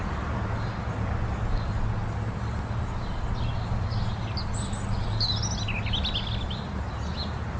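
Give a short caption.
Outdoor ambience: a steady low background rumble.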